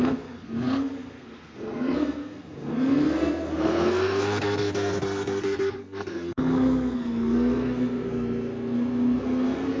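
Engine of a BMW E39 5 Series sedan revving hard with the wheels spinning on wet pavement. It gives a few short rev blips, then climbs to high revs and holds them. The sound cuts off abruptly a little past the middle and comes back at high revs.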